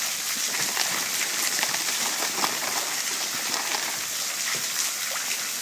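Steady hiss of a small waterfall splashing into a pool.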